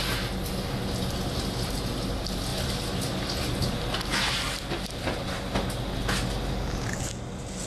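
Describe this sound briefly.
Running water: a steady rushing hiss with a few louder splashing surges.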